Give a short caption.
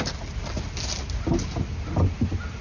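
A few scattered light knocks.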